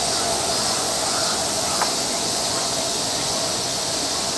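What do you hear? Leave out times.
Outdoor garden ambience: a steady high buzzing hiss throughout.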